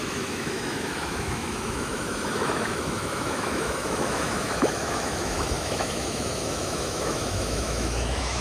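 Shallow lake water lapping and trickling around an inflatable paddle board at the water's edge, a steady wash of water noise. A single sharp click sounds about five seconds in.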